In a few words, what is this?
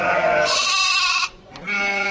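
sheep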